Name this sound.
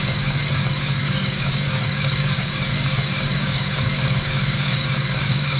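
machine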